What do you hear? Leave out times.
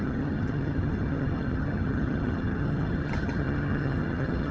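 Sci-fi shipyard ambient soundscape: a steady low, engine-like rumble and drone with faint high steady tones and a few soft clicks.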